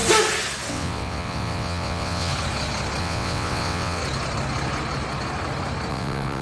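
Large tour coach's engine idling steadily beside the listener, with a brief loud hiss just after the start.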